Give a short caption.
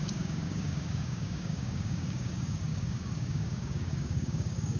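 Steady low rumbling noise with no distinct tones.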